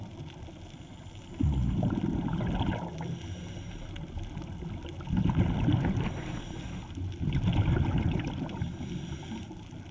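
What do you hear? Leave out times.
Scuba regulator exhaust bubbles gurgling, heard underwater.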